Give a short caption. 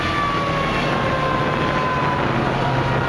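USMC amphibious assault vehicle's diesel engine and tracks, heard from on top of the moving vehicle: a steady loud drone with a higher whine that wavers up and down in pitch.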